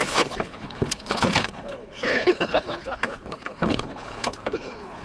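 Camera handling noise: a rapid, irregular run of knocks, bumps and rubbing as the microphone is pressed and knocked against clothing and a life jacket, cutting off suddenly near the end.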